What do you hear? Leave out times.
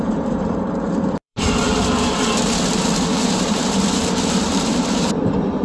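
Steady road and engine noise of a car driving at highway speed, heard from inside the cabin.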